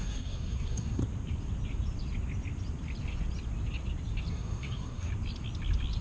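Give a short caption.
Birds chirping and calling on and off over a steady low rumble.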